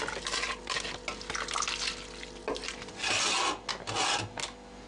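Steel cooking pot clattering as its contents are stirred, then a pressure cooker lid set on and slid shut: a sharp clack about halfway through, followed by two metal scrapes.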